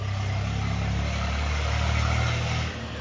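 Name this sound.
vehicle engine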